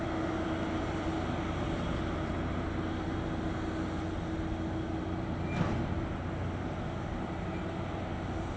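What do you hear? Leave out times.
Diesel engine of a railway track-maintenance motor car running steadily while shunting rail-loaded flat wagons.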